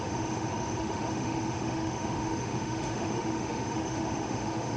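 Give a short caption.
CK6432 CNC lathe with its spindle and chuck spinning while a turret-mounted tool turns a bar, a steady mechanical hum with a high whine.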